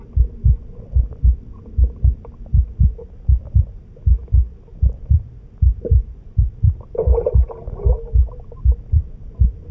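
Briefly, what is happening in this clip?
Underwater sound in a swimming pool.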